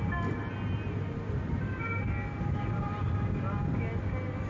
Soyamisaki, Hokkaido, Japan - The very windy north of Japan
At the north end of Hokkaido island, a very windy place and a sounding sculpture.
Hokkaidō, Japan, 7 May 2015